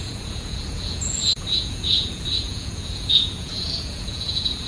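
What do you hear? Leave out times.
Crickets chirping at night: many short, irregular high chirps over a steady high-pitched insect trill.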